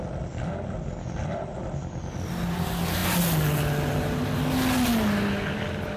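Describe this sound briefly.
Race car engines at a racetrack: a steady low engine rumble.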